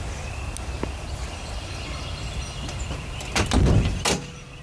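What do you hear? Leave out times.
A door thudding open and shut.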